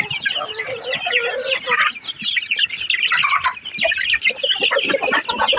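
A flock of chickens clucking, many short overlapping calls throughout.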